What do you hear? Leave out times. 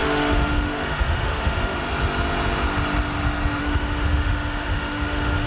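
Motorboat engine running at speed over wind and water rush.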